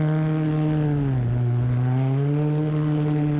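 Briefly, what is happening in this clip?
Kawasaki SX-R 1500 stand-up jet ski's four-stroke engine running under way.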